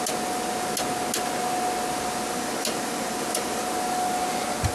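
Light, irregular clicks, about seven in five seconds and the last a small thump near the end, from hand work with an alignment tool on the FM tuner's circuit board, over a faint steady tone and hiss.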